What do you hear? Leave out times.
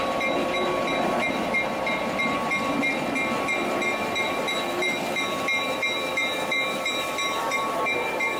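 California Western diesel locomotive No. 64 running slowly past at close range.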